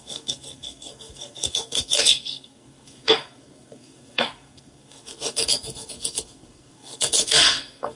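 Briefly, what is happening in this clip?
Knife sawing through a raw carrot on a stone countertop: irregular runs of short scraping strokes, with several louder scrapes and knocks of the blade.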